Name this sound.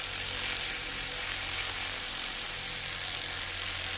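rotary tool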